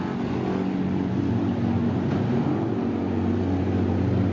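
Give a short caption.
Several demolition derby vans' engines running and revving as the vans push and ram one another.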